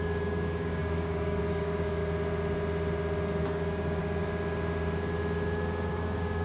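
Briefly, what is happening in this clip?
Compact excavator's diesel engine running steadily while the operator inches the bucket and thumb forward.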